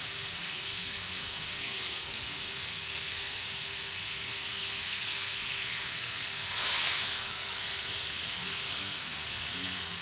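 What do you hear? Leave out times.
CNC gantry profile-cutting torch cutting through steel plate: a loud, steady hiss.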